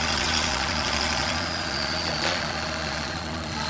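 Farm tractor's diesel engine running steadily, with a faint high whine that slowly drops in pitch.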